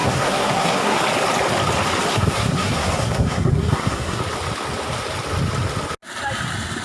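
Water from an irrigation pump's outlet pipe gushing steadily into a brick tank, with wind on the microphone. The rush cuts off abruptly about five and a half seconds in and comes back quieter.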